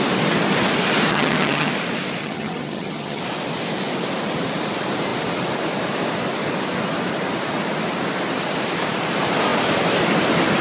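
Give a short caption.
Ocean surf.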